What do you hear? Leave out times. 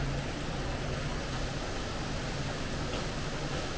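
Steady rushing hiss with a low hum in a kitchen around a covered pot cooking on a gas stove, with a few faint ticks.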